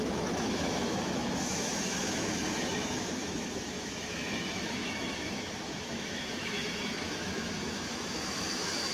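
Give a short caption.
An EP09 electric locomotive and its InterCity coaches rolling past on the rails.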